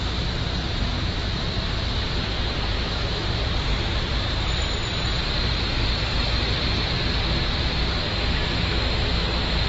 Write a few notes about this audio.
In the square outside the airport